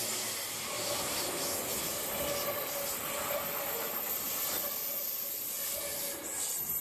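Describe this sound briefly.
Intermodal container freight wagons rolling past close by: a steady din of steel wheels on rail, with high, squealing tones from the wheels.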